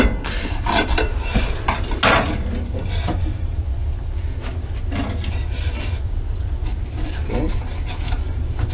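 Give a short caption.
Knife cutting the rind off a whole pineapple: repeated scraping, rasping strokes of the blade down the tough skin, with four sharp knocks at intervals.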